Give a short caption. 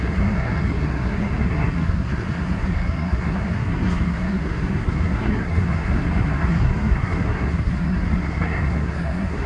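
A Sotetsu 8000 series electric train with Hitachi IGBT-VVVF traction equipment, heard from inside the car while it runs: a steady rumble of wheels on rails under a low hum, with a few rail-joint clicks.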